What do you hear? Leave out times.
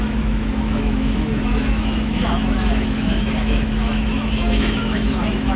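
A steady low hum with a low rumble beneath it, and faint, indistinct voices in the background.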